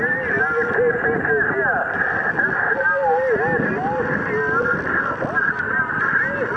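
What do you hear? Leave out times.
A distant station's voice received over the radio and heard from the Kenwood HF transceiver's speaker: continuous speech, thin and narrow-sounding with the highs cut off, over a steady band hiss.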